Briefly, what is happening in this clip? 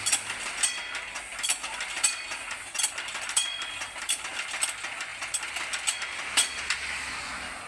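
Hand work on a diesel weeder engine.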